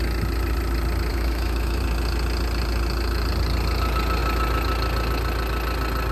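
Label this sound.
excavator engine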